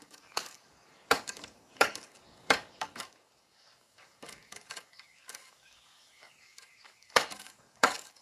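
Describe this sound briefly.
Cold Steel SR1 Lite folding knife chopping into a wooden board.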